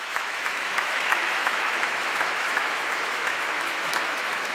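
Audience applauding: a dense, steady clapping that starts at once and keeps going.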